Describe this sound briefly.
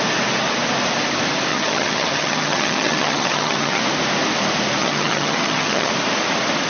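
Water fountain jets and falling-drop display splashing steadily into the basin, a continuous even rush of water.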